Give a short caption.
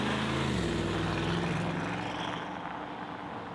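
A string of cars, Porsche 911s among them, driving past and accelerating away one after another, engines rising in pitch as they pull through the gears.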